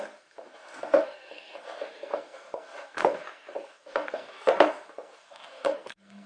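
Hands kneading a soft yeast dough in a plastic bowl: irregular squishing pushes and slaps, about one a second. Near the end the kneading sounds cut off and a steady low hum takes over.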